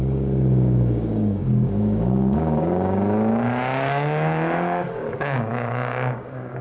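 A car engine accelerating hard, its pitch climbing, dropping once about one and a half seconds in as if at a gear change, then climbing again before easing off to a steady low hum.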